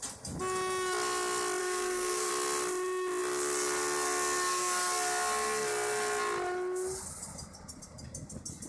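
GMD SW9 switcher locomotive sounding its multi-note air horn in a long, loud blast of several steady notes sounded together, lasting about six seconds with a brief dip partway through. After that comes the locomotive's diesel engine and wheel noise, louder again near the end.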